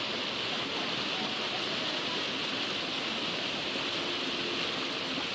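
Small waterfall cascading over rock, a close, steady rush of falling water.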